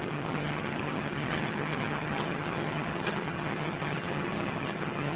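Steady road traffic noise: vehicle engines and movement on the road, with no single event standing out.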